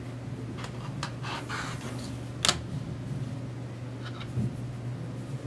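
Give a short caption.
Plastic goggle outrigger hinges and strap being handled: scattered light clicks and rustles.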